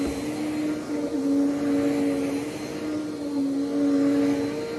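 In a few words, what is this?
vacuum cleaner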